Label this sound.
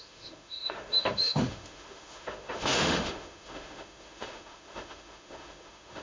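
door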